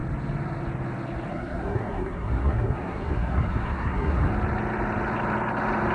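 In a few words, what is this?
jeep engine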